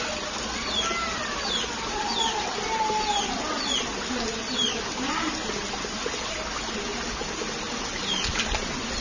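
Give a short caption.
Shallow stream water trickling over rocks.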